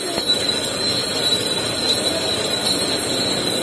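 Electric sugarcane juice machine running as cane stalks are fed through its crushing rollers: a steady mechanical din with a thin, high, steady whine over it.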